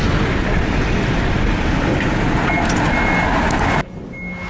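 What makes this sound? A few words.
reversing alarm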